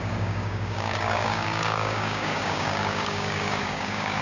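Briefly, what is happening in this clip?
Electric wood planer running with a steady motor hum.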